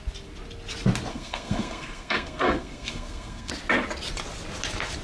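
Handling noises from taping supplies being moved about: several short knocks and rustles, the loudest about two and a half seconds in.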